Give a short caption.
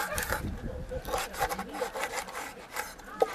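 Kitchen knife cutting a flounder into pieces on a wooden cutting board: a run of uneven knocks as the blade meets the board, with scraping and rubbing of the blade through the fish between them.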